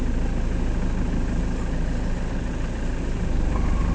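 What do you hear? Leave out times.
Iveco Daily's engine and road noise heard inside the cab, a steady low drone as it drives slowly.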